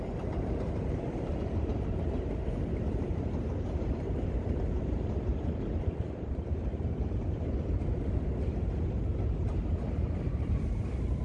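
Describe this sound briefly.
New York City subway train pulling in on an elevated line.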